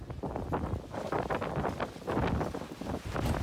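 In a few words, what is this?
wind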